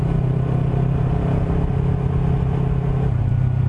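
Kawasaki Ninja 300's parallel-twin engine running at a steady pitch as the bike cruises at constant speed, heard from the rider's camera with road noise.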